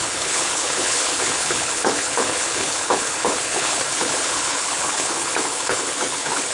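Minced meat and chopped onion sizzling in a non-stick frying pan as it browns, stirred with a wooden spatula that gives scattered light taps and scrapes against the pan.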